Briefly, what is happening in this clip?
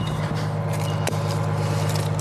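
Detroit Diesel two-stroke engine of a White 4000 semi truck idling with a steady, even low drone.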